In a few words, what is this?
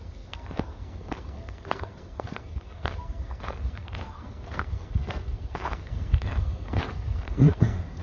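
footsteps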